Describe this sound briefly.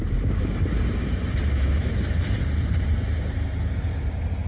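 Engine of a small snow-removal vehicle running steadily, a continuous low rumble, during snow clearing.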